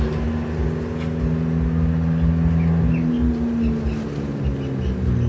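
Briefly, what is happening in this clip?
An engine running with a steady low hum.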